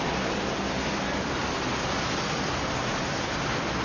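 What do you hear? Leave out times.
Steady, loud vehicle rumble and rushing noise, unchanging throughout.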